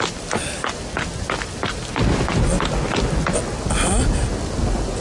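Rain ambience with a low thunder rumble building from about halfway through. Over it runs a string of about a dozen sharp, evenly spaced knocks, roughly three a second, which stop about two-thirds of the way in.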